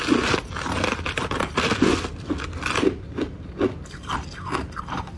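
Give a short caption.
Hard ice being bitten and chewed.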